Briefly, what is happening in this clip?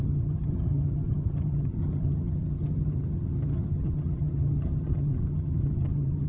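Steady low roar inside a jet airliner's cabin in flight, heard from a window seat.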